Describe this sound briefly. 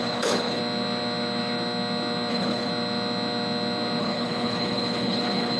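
Steady electrical hum from switchgear and electrical equipment.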